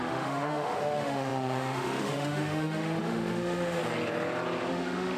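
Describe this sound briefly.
Several race car engines running together, revving up and easing off in overlapping rises and falls of pitch as the cars accelerate and slow through the course.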